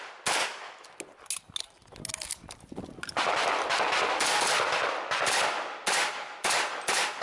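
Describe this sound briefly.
Pistol shots fired in rapid strings, the strings broken by short gaps, typical of a practical-shooting stage shot against the clock.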